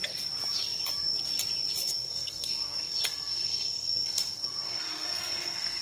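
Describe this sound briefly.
Steady high-pitched drone of insects, unbroken throughout, with scattered faint clicks of chewing.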